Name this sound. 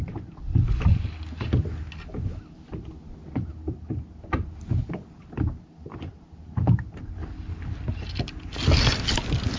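boat hull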